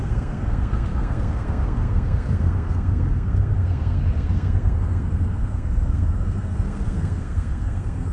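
A steady low rumble of outdoor background noise, with no distinct event standing out.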